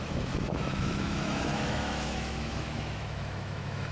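A steady low engine drone, with some handling or footstep noise in the first second.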